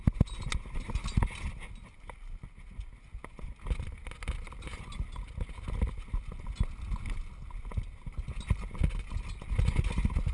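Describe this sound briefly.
Downhill mountain bike clattering and rattling over a rough gravel trail at speed: tyres crunching and the frame and chain knocking with every bump, over a heavy rumble of wind on the microphone.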